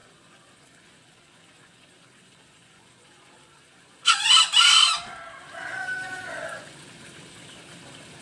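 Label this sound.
junglefowl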